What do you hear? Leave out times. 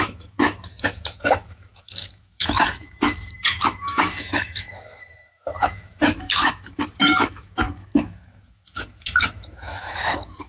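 Close-up eating sounds: wet chewing with many short mouth clicks and smacks.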